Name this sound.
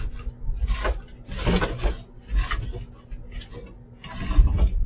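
cat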